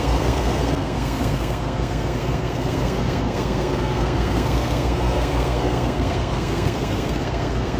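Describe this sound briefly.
Inside a moving semi-truck's cab: the engine's steady low drone under a constant hiss of tyres and spray on a rain-soaked highway.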